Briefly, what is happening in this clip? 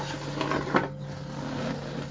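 Long thin wooden rolling pins knocking and tapping on wooden boards as flatbread dough is rolled out thin, in scattered sharp knocks.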